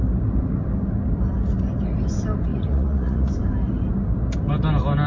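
Steady road and engine noise of a car driving, heard from inside the cabin. A voice is heard briefly at the start, and faintly again near the end.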